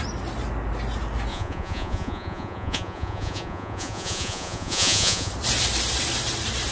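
Cloth rustling and rubbing as a dog's wet paws are handled and dried, with a few light clicks and a louder rubbing hiss about four and a half seconds in.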